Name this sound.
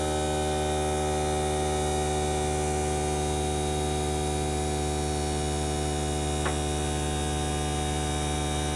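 air compressor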